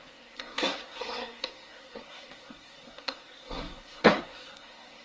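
A metal ladle stirring a thick coconut-milk stew in a cooking pot, knocking and scraping against the pot in scattered clicks, the loudest about four seconds in.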